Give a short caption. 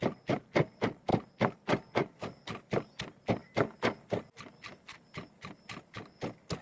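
Stone pestle pounding wild flowers in a stone mortar.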